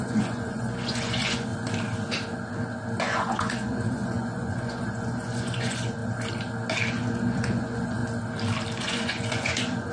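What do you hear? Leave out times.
A ladle stirring a full pot of creamy macaroni soup: the liquid sloshes, with scattered light clicks of the ladle against the aluminium pot, over a steady hum.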